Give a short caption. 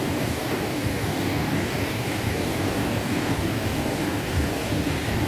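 Waterfall: a steady, loud rush of water pouring over rock ledges, heaviest in the low range.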